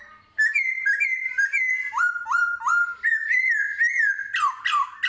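Caged laughingthrush (poksay) singing loud whistled phrases: a short rising-and-falling note repeated about twice a second, shifting to a lower repeated note partway through, then a few steep downward-swooping whistles near the end.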